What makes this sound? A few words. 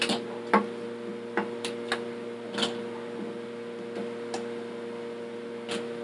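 workbench handling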